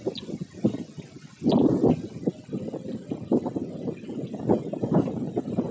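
Wind buffeting the camera microphone: irregular low rumbling and thuds, growing stronger about two seconds in.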